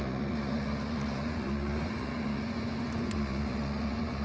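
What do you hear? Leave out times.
Doosan DX160W wheeled excavator's diesel engine and hydraulics running steadily with a constant hum while the boom and arm are worked.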